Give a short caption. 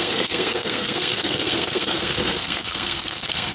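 Food cooking on a wood-burning tent stove.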